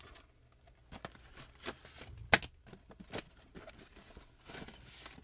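Cardboard-and-plastic Blu-ray packaging being handled and opened: scattered clicks and short rustles, with one sharp click about two seconds in and a longer rustle near the end.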